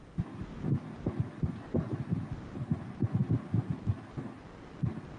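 Irregular muffled taps and thumps, a couple to several a second, from a computer being worked at a desk: mouse clicks and handling picked up through the desk by the microphone.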